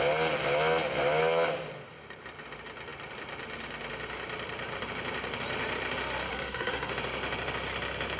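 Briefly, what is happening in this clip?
Large RC model plane's engine being run up on the ground.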